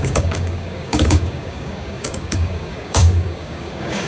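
Computer keyboard typing: scattered small clusters of keystrokes, with one louder key press about three seconds in.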